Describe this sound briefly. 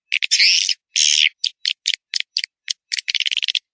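Swiftlet lure-call recording (suara panggil walet): high-pitched chirping and twittering of swiftlets, a track played to draw the birds into a swiftlet house.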